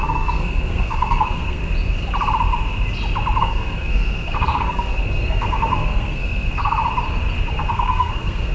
BiHu Park, Taipei City - in the Park
Frogs sound, Insects sound, Birdsong, Traffic Sound
Taipei City, Taiwan, 4 May 2014